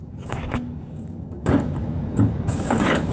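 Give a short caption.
Scattered clicks, knocks and clatter of hands handling the plastic and metal housing of an HP Designjet Z3100 large-format printer that is being taken apart.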